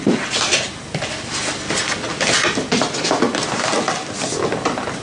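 Cardboard rustling and scraping as a graphics card's inner box is slid out of its printed outer sleeve, with scattered light taps and clicks.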